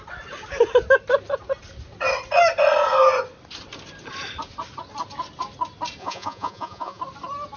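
Chickens in a coop: a rooster crows once, about two seconds in, for just over a second, then a long run of quick clucks follows.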